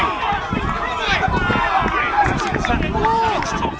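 Several men's voices shouting and calling over one another on an open football pitch, overlapping players' calls rather than one clear speaker.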